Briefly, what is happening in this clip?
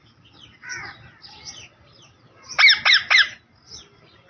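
Green ringneck (rose-ringed) parakeets calling in four quick runs of shrill, rapidly repeated notes, with softer chatter between the runs.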